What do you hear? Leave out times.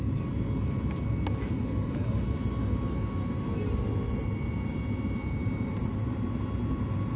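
Airliner taking off, heard from inside the passenger cabin: a loud, steady low rumble of the jet engines at takeoff power with a thin steady whine above it, as the plane leaves the runway and climbs.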